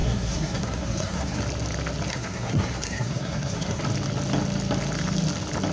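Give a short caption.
A pot of vegetable soup bubbling at a boil while a metal ladle stirs it.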